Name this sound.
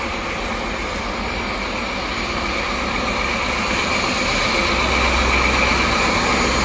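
train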